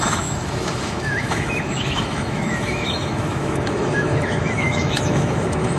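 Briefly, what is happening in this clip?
Small birds chirping in short, scattered calls over a steady background hiss.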